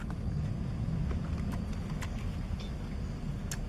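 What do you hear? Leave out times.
Close-up eating sounds: a man chewing a mouthful of food, with scattered wet clicks and smacks from his mouth, over a steady low rumble.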